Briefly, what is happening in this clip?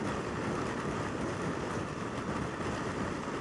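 Yamaha YZF600R Thundercat's inline-four engine running at steady highway speed, with wind rushing over the microphone.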